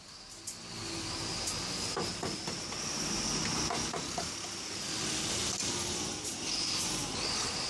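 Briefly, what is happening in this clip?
A knife chopping cooked pork head meat on a cutting block.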